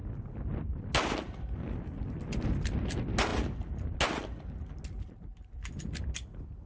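Semi-automatic handguns fired in single shots: three sharp reports about a second in, at about three and a half seconds and just after four seconds. Fainter metallic clicks near the end come from an empty-gun magazine reload.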